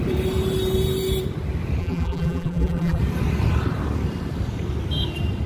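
Street traffic running steadily, with a vehicle horn sounding for about a second near the start and a short high-pitched tone about four and a half seconds in.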